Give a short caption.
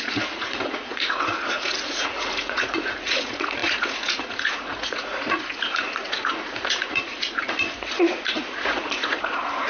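Close-up eating sounds: fingers mixing rice and curry on a plate and chewing with lip smacks, heard as many small irregular clicks and squelches.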